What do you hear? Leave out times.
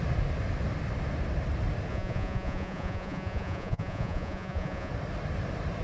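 Ocean surf breaking and washing over a rocky shoreline: a steady, continuous rush of water with a deep low rumble.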